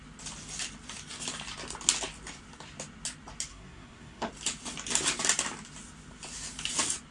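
Shijimi clams purging sand in a tray of water: irregular little wet squirts and clicks as they spurt water, coming in clusters with a short lull about halfway through and stopping shortly before the end.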